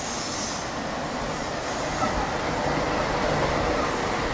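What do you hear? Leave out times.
City bus driving past.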